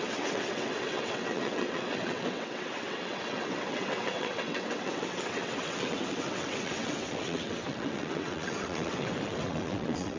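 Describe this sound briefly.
Freight cars of a passing train rolling through a grade crossing at speed: a steady rumble of steel wheels with rapid clicking over the rail joints.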